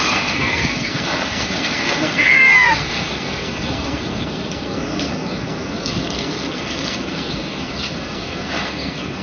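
A cat meowing twice, the second meow louder, each call dropping in pitch at its end.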